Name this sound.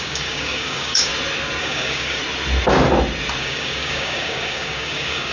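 eggshell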